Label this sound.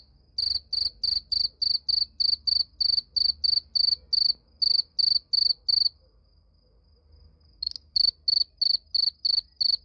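cricket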